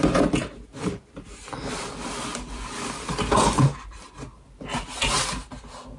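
A cardboard box being handled and its flap lid opened, with cardboard and paper rubbing and scraping in irregular short bursts.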